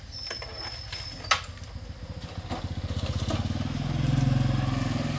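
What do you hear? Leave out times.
A few sharp clicks.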